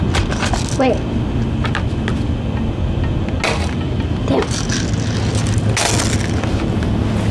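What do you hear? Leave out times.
Hockey stick striking shin guards and a baseball helmet.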